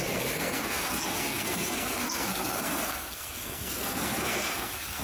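Small waves washing in and lapping on a seaweed-strewn beach, the wash swelling and easing, with wind buffeting the microphone. Gulls give a few short, faint high calls in the first half.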